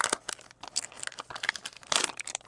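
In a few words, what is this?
card pack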